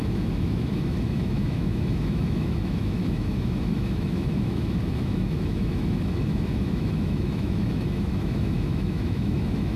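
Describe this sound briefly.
Steady cabin noise inside a Boeing 737-700 on approach: its CFM56-7B engines and airflow heard from a window seat over the wing, deep and unbroken.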